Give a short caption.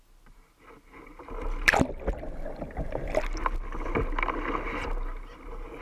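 Water splashing and sloshing around a whitewater kayak as it capsizes and is rolled back upright using hand paddles instead of a paddle.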